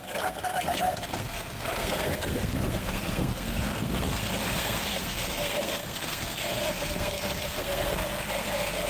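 Small caster wheels under a homemade pontoon boat rattling and rumbling over asphalt as it is towed slowly by a Volvo 240 sedan, with the car's engine running at low speed underneath.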